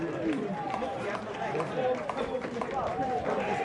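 Several men's voices shouting and calling over one another right after a goal, with scattered sharp clicks among them.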